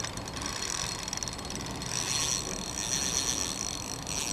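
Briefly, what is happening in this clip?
Spinning reel ticking fast, its ratchet and gears clicking, while a big fish pulls on the line.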